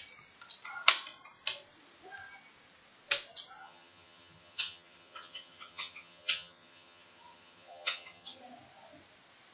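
Keys clicking on a computer keyboard as a short password is typed, about a dozen single sharp clicks at an uneven pace.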